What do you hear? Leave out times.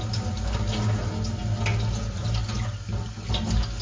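Kitchen tap running into a stainless steel sink.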